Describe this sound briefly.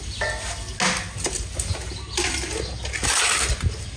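Dry grass and hay being scraped up off a concrete floor and tossed into a plastic tray.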